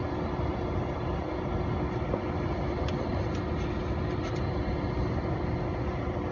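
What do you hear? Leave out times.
Rinnai gas fan heater running.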